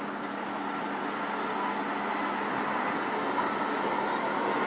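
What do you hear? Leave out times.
A G:link light rail tram running along curved street track, growing louder as it approaches, with a steady high squeal over the running noise.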